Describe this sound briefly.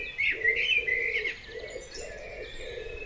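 Dawn chorus field recording used as a background track: birds singing.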